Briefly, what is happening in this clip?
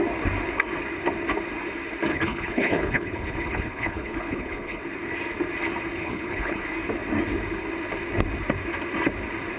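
Wind and water rushing aboard a sailboat heeled hard and moving fast: wind buffeting the camera microphone and water streaming past the hull and spraying over the deck, in uneven gusts.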